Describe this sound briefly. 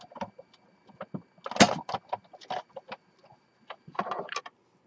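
Sizzix Big Shot die-cutting and embossing machine cranked by hand, an embossing folder between cutting pads rolling through.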